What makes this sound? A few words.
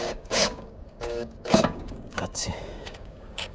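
cordless drill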